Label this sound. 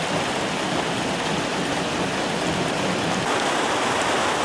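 rain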